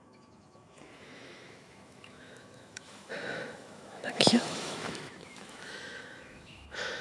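A person breathing audibly in slow, breathy swells, with a sharp, louder catch of breath about halfway through and another breath near the end.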